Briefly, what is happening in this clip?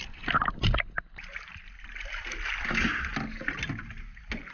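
Sea water sloshing and splashing around a swimmer at a boat's side, with several loud knocks and splashes.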